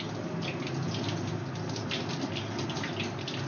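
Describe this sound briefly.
Kitchen tap running onto hands rinsing pieces of turban shell meat, water splashing irregularly into a stainless steel sink.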